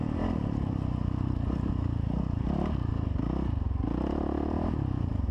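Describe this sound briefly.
2010 Yamaha YZ450F dirt bike's single-cylinder four-stroke engine running under load on the trail, its pitch rising and falling again and again with the throttle and gear changes.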